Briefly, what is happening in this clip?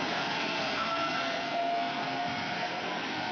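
Sugar mill cane carrier and cane-crushing machinery running steadily, a loud continuous mechanical din with faint whining tones that drift slowly in pitch.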